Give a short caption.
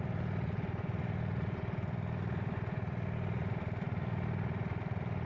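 Sears Suburban Super Tandem garden tractor's engine running steadily while it pulls a plow.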